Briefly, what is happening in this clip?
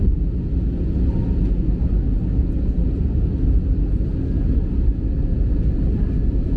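Steady low rumble of a jet airliner's engines and rushing air, heard inside the cabin from a window seat over the wing during the approach to land.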